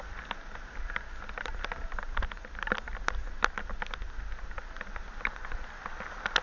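Raindrops tapping close to the microphone in irregular clicks, several a second, over a low steady rumble from the slowly moving vehicle.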